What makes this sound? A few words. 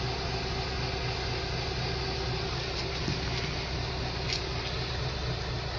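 background hum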